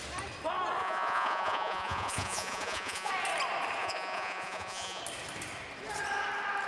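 Voices in a large sports hall, with a sharp knock at the start and a few thuds on the wooden floor.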